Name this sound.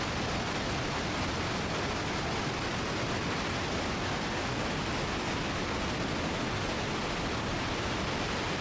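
waterfall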